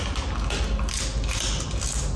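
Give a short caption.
Plastic transfer film crinkling and crackling as it is handled and peeled back while a textured vinyl overlay is pressed down by hand onto a car's rear spoiler: many small irregular crackles and clicks, over a low steady hum.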